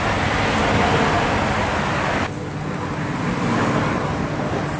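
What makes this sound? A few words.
street ambience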